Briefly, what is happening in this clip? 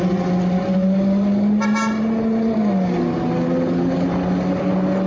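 Ferrari 458's V8 exhaust accelerating hard.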